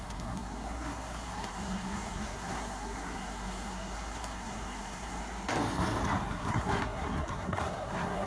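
Kobelco crawler excavator running steadily, with a constant engine drone and a steady tone over it. About five and a half seconds in, the bucket digs into rocky soil: a louder, rough stretch of scraping and clattering stones.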